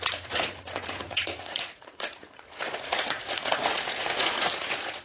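Plastic and cardboard action-figure packaging being handled and opened: a dense run of crinkling and sharp crackling clicks, with a short lull about two seconds in.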